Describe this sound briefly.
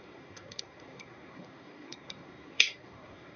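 Small plastic parts of a transforming toy robot car being folded and snapped into place by hand.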